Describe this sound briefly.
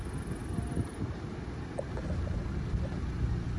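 Steady low rumble of a car rolling slowly along a dirt track, with a few faint clicks.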